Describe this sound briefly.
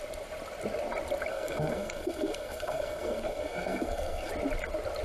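Muffled water sound picked up by a camera held underwater: a steady low wash with irregular bubbling pops and knocks.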